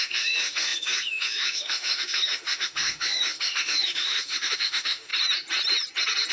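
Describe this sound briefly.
Dense, agitated chorus of bird chirps and chatter, many calls repeating fast over one another.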